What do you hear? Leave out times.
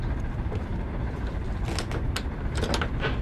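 Metal clinking of a Mantis anchor bridle hook being fitted onto anchor chain by hand.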